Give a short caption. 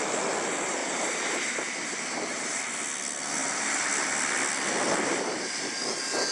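Engine of a control-line stunt model airplane running steadily, its sound swelling and fading as the plane circles the pilot on its lines through loops.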